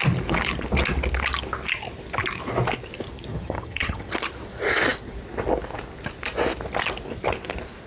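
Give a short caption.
Close-up eating sounds.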